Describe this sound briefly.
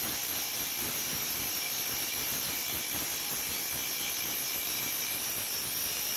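Handheld angle grinder working stainless steel. First it grinds the corner of a stainless frame with a continuous grinding rasp.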